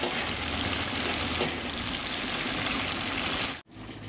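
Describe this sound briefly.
Battered pieces deep-frying in a wok of hot oil: a loud, steady sizzle.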